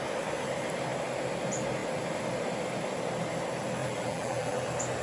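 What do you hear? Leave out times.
Many honey bees buzzing steadily as they forage on Japanese knotweed blossoms.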